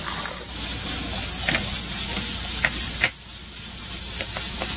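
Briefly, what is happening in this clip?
Kitchen work sounds: utensils and dishes clicking and tapping irregularly over a steady hiss.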